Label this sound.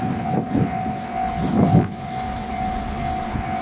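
crossing alarm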